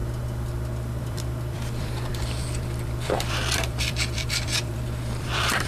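A steady low electrical hum, then from about halfway in a string of short rustles and clicks as paper is handled and a booklet page is turned.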